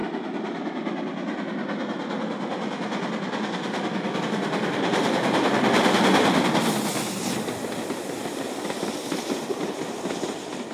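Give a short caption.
Preserved steam locomotives working trains.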